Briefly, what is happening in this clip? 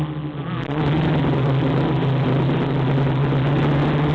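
Quadcopter motors and propellers buzzing close to the onboard camera, the pitch and loudness rising and falling with the throttle as it climbs.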